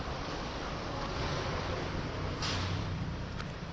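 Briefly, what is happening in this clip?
Road traffic through a concrete underpass: vehicles passing close by with a steady low rumble.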